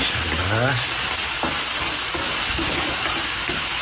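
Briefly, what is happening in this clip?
Diced onions sizzling steadily as they fry in butter in a nonstick frying pan, stirred and scraped around with a wooden spoon.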